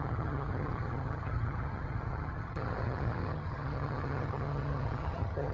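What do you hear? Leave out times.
Shantui crawler bulldozer's diesel engine running under load as it pushes dirt, a steady low drone.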